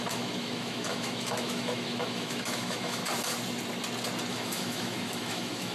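Miniature Pinscher puppies scuffling at play, their claws and paws making irregular light clicks and taps, with a couple of louder taps about three seconds in.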